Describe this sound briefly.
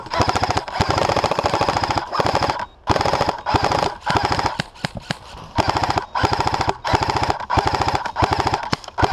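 Airsoft electric guns firing on full auto.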